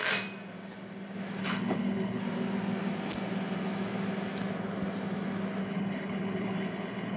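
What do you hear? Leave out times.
Wire whisk beating cake batter in a mixing bowl.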